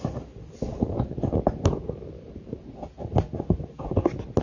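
Handling noise of objects being moved on a desk: scraping and rustling, with several sharp clicks and taps standing out.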